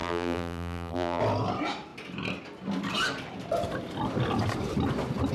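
A pig squealing and grunting in a string of short cries while it is held and handled in a metal weighing cage.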